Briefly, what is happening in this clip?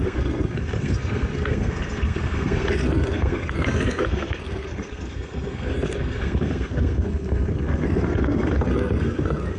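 Mountain bike riding over a rough dirt singletrack, heard from a camera on the bike or rider: tyres crunching on dirt and gravel, with irregular knocks and rattles of the bike over bumps.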